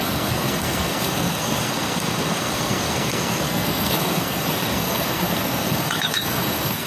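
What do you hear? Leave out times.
Steady rushing of a river beside a wood cooking fire, with scattered sharp crackles from the burning wood.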